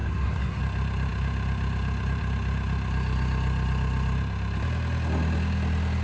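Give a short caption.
2003 JCB 210S backhoe loader's diesel engine running.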